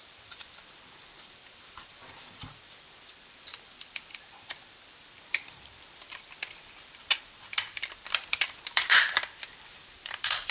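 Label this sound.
plastic clicks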